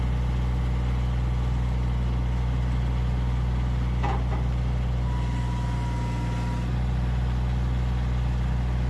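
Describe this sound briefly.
Compact tractor engine running steadily while it carries a log on its front loader.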